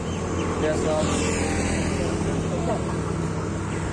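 A road vehicle passing close by: its engine and tyre noise swell about a second in and fade away, over steady traffic hum and voices in the background.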